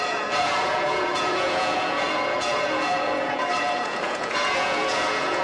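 Church bells ringing a festive peal: many strokes overlapping in dense, continuous ringing, with new strikes every second or so.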